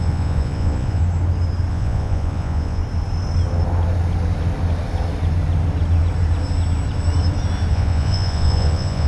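RC aerobatic model airplane's motor and propeller running as it flies low passes, a faint pitched drone that shifts in pitch and grows stronger near the end as the plane comes close. A steady low rumble is louder than the plane throughout.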